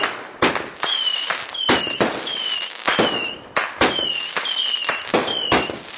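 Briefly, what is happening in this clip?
Pyragric consumer fireworks firing in rapid succession, with repeated sharp bangs of shots and bursts.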